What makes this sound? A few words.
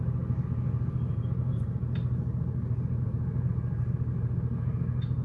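engine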